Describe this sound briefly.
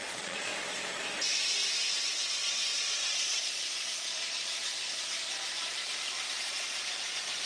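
Sawmill's large circular saw blade cutting through a log.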